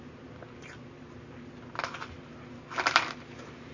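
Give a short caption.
Hard cornstarch chunks being bitten and chewed close to the mouth.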